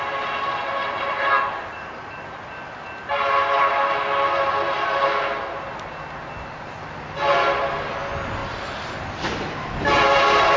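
BNSF SD70MAC diesel locomotive's air horn sounding the long, long, short, long grade-crossing signal, the warning for a road crossing ahead. The short blast comes about seven seconds in, and the last long blast is the loudest, over the low rumble of the approaching train.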